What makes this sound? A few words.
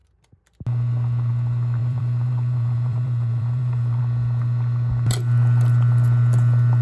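appliance hum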